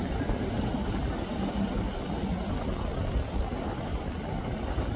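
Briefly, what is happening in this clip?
Navetta motor yacht cruising past: a steady low rumble of its engines mixed with the rush of its wake.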